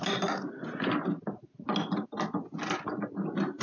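Wooden Lincoln Logs toy pieces being handled and fitted together on a wooden tabletop: a faint, irregular run of light clicks and knocks.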